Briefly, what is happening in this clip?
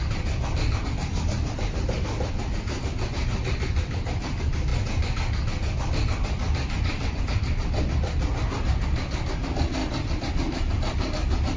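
Small quadruped robot (a Mini Cheetah) walking, its leg motors giving a steady mechanical whirring and rubbing noise without a break.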